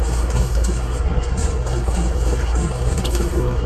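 Water running from a washbasin tap onto a hand held under it and splashing into the ceramic basin, over the steady low rumble of the moving bus.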